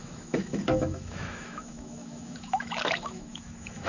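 Water splashing and dripping as a hooked redfish is grabbed by hand at the boat's side and lifted out, in a few brief splashes over a low background.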